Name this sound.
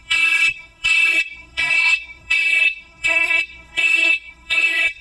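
electric horn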